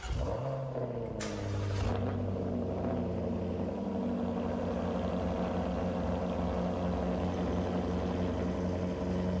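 Jaguar 5.0-litre supercharged V8 exhaust just after a cold start: the revs fall from the start-up flare over the first second or two, then settle into a steady, fast idle.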